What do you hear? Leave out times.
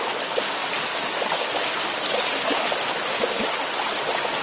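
Shallow rocky stream running over stones: a steady rush of water with small splashes throughout.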